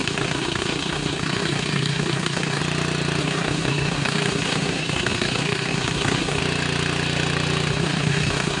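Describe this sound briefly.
Oshima walk-behind mini tiller's small engine running steadily under load while its rotary tines dig into dry soil.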